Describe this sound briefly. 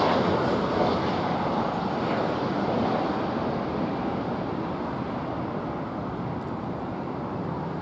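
Jet engines of a Boeing 777 airliner on final approach and landing: a loud, steady rush with a whine that wavers up and down in pitch.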